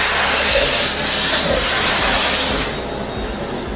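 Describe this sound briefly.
Xlerator high-speed electric hand dryer blowing at full power with hands under it.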